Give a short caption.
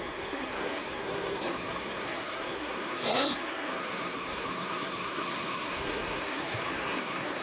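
Fast, shallow trout stream running over rocks and riffles: a steady rushing hiss of water.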